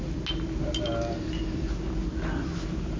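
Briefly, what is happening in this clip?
Billiard balls clicking against each other.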